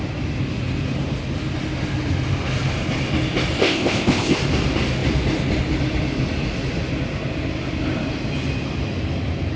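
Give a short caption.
Double-stack intermodal well cars rolling past: a steady rumble of steel wheels on the rails, with a few brief high-pitched wheel squeals.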